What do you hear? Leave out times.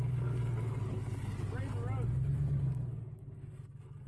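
SUV engine revving under load as it pulls against a tow strap.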